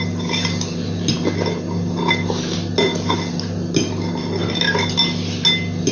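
A metal fork clinking and scraping against a bowl in irregular taps as food is picked from it, the sharpest tap about halfway through.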